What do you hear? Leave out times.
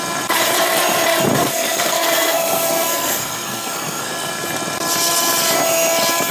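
Wood lathe running with a steady motor whine while a hand-held tool cuts into the inside of a spinning wooden cup. The cutting adds a rough scraping hiss that comes and goes as the tool is pressed in.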